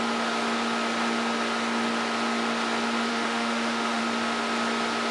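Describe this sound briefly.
Steady, unchanging machine drone: an even rushing noise with a constant hum under it.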